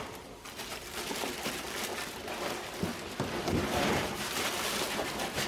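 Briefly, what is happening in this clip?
Clear plastic wrapping crinkling and rustling as a heavy bench grinder is handled and lifted out of its cardboard box, with a few dull knocks among the crackling.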